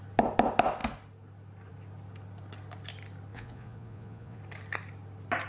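An egg cracked against the rim of a plastic measuring jug: a quick cluster of sharp knocks about half a second to half a second in, followed by a few light clicks and taps as the shell is opened and emptied into the jug.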